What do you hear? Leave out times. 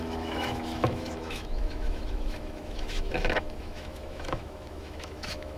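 Cord rustling and scraping as it is wound tight around two crossed wooden poles to lash them together, with scattered knocks and rubs of hands against the wood.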